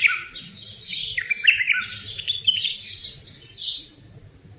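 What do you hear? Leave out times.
Small songbirds chirping, faint: quick runs of short high notes, many falling in pitch, with brief pauses between runs.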